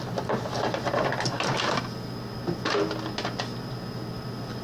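Irregular light clicks and clatter of small hard plastic toy figures being handled. The clicks come thick for about the first two seconds, then only now and then.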